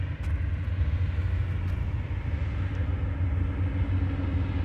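Steady low outdoor rumble with no clear single source, even in level.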